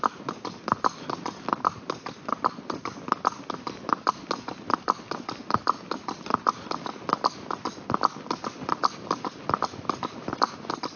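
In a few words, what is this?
horse hooves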